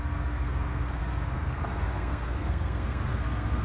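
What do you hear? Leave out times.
CSX diesel locomotives running slowly at a distance as a train approaches: a steady low engine rumble with a hum above it, growing gradually louder.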